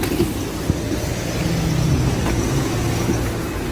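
A car engine running, a low steady hum that swells and then eases off.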